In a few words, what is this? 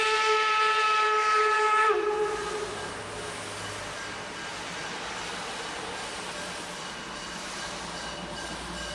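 steam locomotive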